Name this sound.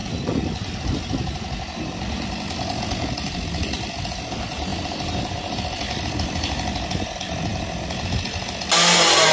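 chainsaw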